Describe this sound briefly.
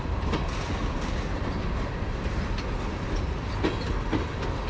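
Norfolk Southern freight train's cars rolling past: a steady low rumble with scattered clicks and clanks of wheels over the rail joints, and a few brief high wheel squeals.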